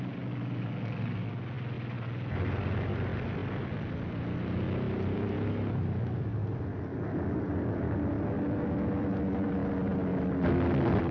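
Propeller aircraft engines running in a steady drone, with the engine pitch drifting up and down. The drone gets louder about two and a half seconds in.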